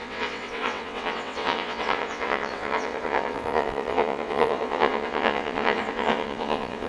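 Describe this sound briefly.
A bird calls several times over quiet background.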